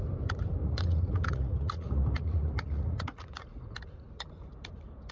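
Oyster shells being scraped and knocked off a concrete bridge piling with a rod: irregular sharp clicks and crunches, several a second. A low rumble underneath stops about two-thirds of the way through.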